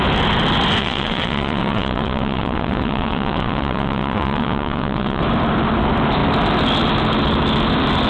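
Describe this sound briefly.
Go-kart engine running steadily as the kart laps the track, heard loud and close from on board, with a few brief higher squeals along the way.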